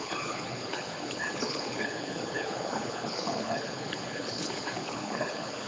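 Steady, high-pitched insect chorus droning without a break, over an even background hiss.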